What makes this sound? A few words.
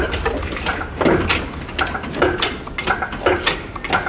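engine hoist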